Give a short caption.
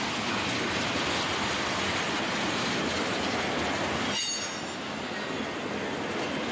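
Double-stack intermodal freight train rolling past: a steady rumble and clatter of steel wheels on rail, broken by several bursts of high-pitched wheel squeal.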